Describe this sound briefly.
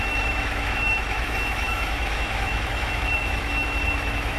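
Heavy truck engine idling steadily.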